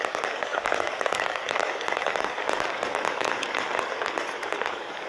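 Aerial fireworks bursting into glittering stars, a dense run of sharp crackles and pops that thins out and stops about four and a half seconds in.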